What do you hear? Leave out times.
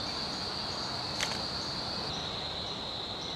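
Outdoor ambience through a doorbell camera's microphone: low rumbling background noise with a few short bird chirps.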